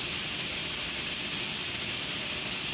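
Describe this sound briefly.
Salvamac Classic 50 crosscut saw running with a steady, loud hiss of spinning blade and dust extraction.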